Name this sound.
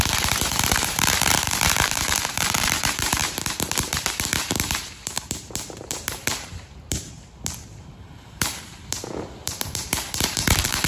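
firework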